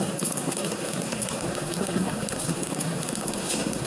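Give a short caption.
Fireplace fire crackling, with frequent small pops and a few louder snaps over a steady low rush of flame.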